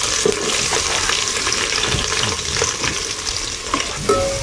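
Sliced onions sizzling in hot oil with curry leaves and dried red chillies in an aluminium pot, a steady frying hiss with small crackling pops, just after the onions go in.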